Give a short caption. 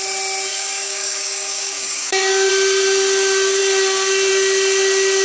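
CNC router spindle running with a steady high whine while its cutter skims about a millimetre off the face of a glued-up wooden pattern block to flatten a bow.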